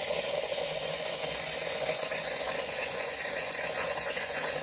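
Philips Saeco Poemia espresso machine's steam wand venting steam in a loud, steady hiss, with a low machine buzz beneath, while descaling solution is flushed through the steam circuit.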